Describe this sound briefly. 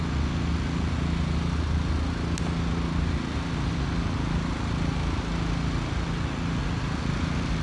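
Steady low mechanical hum over a light outdoor hiss.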